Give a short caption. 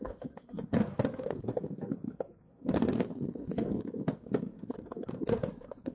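Aerial fireworks shells bursting, with a rapid run of crackling and popping reports.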